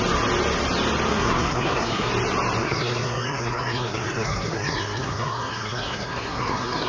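Steady background noise with a low hum, with faint, short bird chirps scattered through it.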